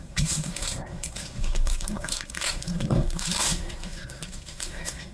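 A baseball card pack's wrapper being torn open and crinkled by hand: a series of sharp rips and crackles, the loudest about three seconds in.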